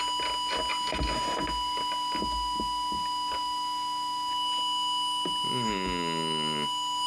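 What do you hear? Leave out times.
Steady audio test tone from a signal oscillator, fed into the CB radio to set its transmit deviation. It is overlaid by scattered clicks.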